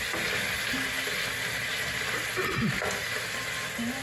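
Diced potatoes frying in hot oil in a pan, sizzling steadily. A spatula stirs them, louder about three seconds in.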